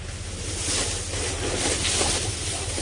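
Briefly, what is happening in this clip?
Plastic bags and trash rustling and crinkling in irregular surges as they are rummaged through, with a few sharp clicks. A steady low hum runs underneath.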